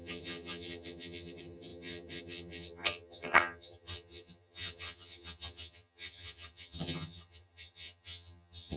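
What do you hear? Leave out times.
A metal spoon scraping and tapping as it spreads za'atar and oil paste over raw flatbread dough, making many light scrapes with a couple of sharper knocks.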